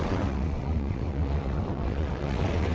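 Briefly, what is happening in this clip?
Ocean surf breaking and washing up a sandy beach.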